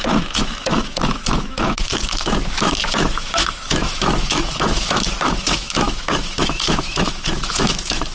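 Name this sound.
cleaver chopping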